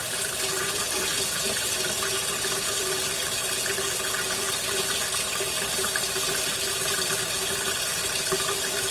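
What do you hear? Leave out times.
Kitchen faucet running steadily into a stainless-steel sink: a constant, even rush of water.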